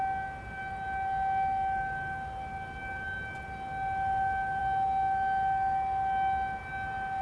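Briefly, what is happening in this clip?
Federal Signal 2001-SRN rotating outdoor warning siren sounding its steady alert.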